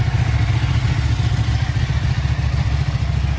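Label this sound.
motorcycle engine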